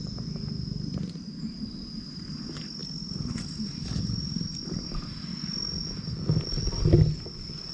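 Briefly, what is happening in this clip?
A tabby cat being stroked by hand close to the microphone: a low steady rumble with rustling and a few soft knocks, under a steady high-pitched insect trill.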